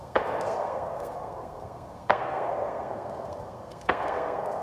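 Three distant gunshots about two seconds apart, each followed by a long rolling echo that fades slowly.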